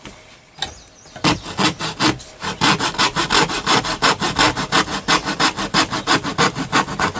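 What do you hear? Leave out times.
Coping saw cutting a notch in a composite plastic trim board: a few light starting strokes.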